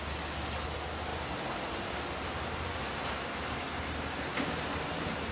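Steady road-traffic rumble from trucks and buses crossing the bridge.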